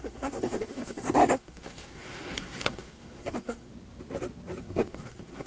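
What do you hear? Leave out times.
Steel medium italic nib of a Conid Bulkfiller Regular fountain pen writing on notebook paper: faint scratching in runs of short strokes, with brief pauses between words.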